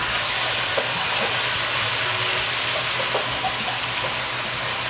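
A thin sauce of soy sauce and vinegar with onions and spring onions sizzling hard in a hot nonstick wok as a spatula stirs it. The hiss swells suddenly at the start and holds steady, with a few faint taps of the spatula.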